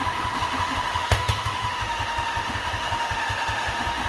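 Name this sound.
lawn mower engine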